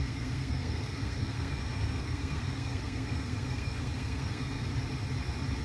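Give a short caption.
Lennox 80% gas furnace running with its burners lit: a steady low rumble with a faint high hum, unchanging, before the circulating blower motor has started.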